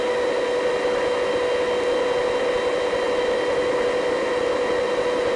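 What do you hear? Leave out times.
Helicopter in flight: steady engine and rotor noise with a constant whine made of several steady pitches.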